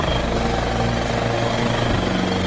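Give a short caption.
Small ATV engine running as the quad bike rides along a dirt track, its pitch shifting a few times.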